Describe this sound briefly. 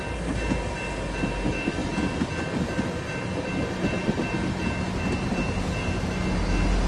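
Grade-crossing warning bell ringing rapidly.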